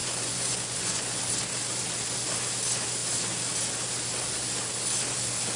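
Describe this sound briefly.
Pencil-painting machine running: a steady hiss with a low, even hum underneath.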